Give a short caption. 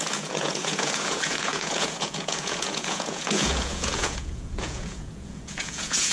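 Packaging being unwrapped by hand.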